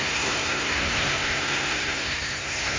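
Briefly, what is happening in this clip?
Steam hissing loudly and steadily from the LMS Jubilee class steam locomotive Leander and its train.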